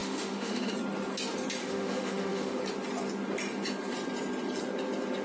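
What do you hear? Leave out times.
Sheet-steel parts of a printer stand clinking and knocking against each other as a leg bracket is fitted into the base frame by hand.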